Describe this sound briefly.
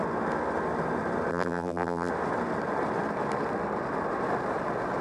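Engine of a 1969 Polaris Mustang snowmobile, a JLO 372 two-stroke, running steadily as the sled travels over snow.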